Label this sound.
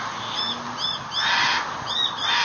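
cuckoo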